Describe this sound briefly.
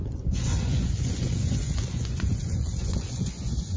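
Thick raw steak laid with tongs onto a steel mesh grill grate over a wood fire.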